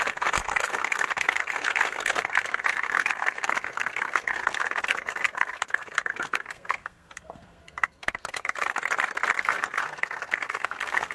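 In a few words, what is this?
applause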